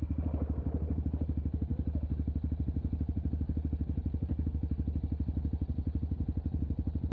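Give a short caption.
Quad ATV engine running steadily at low revs, with an even, fast firing pulse.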